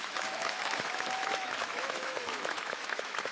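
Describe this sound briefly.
Studio audience applauding.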